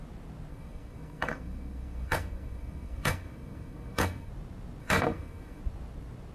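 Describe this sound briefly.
Claw hammer driving a nail into a wooden strip.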